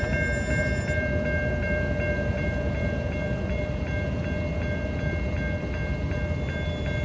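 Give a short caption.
Railroad grade-crossing warning bell ringing in rapid, even strokes while the gate arm lowers.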